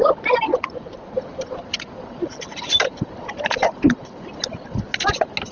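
Knife slicing raw goat testicles (kapoora) on a wet wooden board: irregular taps and clicks of the blade on the wood, with wet squelching of the slippery flesh. The loudest tap comes about three and a half seconds in.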